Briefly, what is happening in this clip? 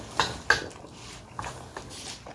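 Close-up eating sounds: chewing a mouthful of rice and egg, with irregular wet mouth clicks and a few louder smacks, and fingers working through the rice in a steel bowl.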